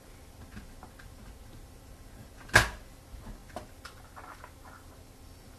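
Small plastic clicks of LEGO pieces being handled, with one sharp knock about two and a half seconds in, followed by a few lighter clicks.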